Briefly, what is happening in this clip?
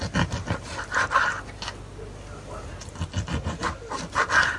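Kitchen knife sawing through raw chicken on a plastic cutting board, the blade scraping and tapping against the board in three bouts of quick strokes.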